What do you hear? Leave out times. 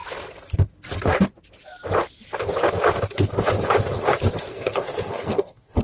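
Tap water running into a plastic basin of soaked beans while hands swish and rub the beans in the water. The sound breaks off and starts again several times, with a few sharp knocks.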